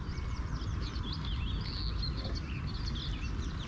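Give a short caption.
Several small birds singing, many quick overlapping high chirps and falling notes, over a steady low rumble.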